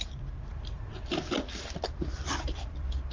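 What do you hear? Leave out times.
Packing material being handled during unboxing: a run of short crunches, crackles and rustles.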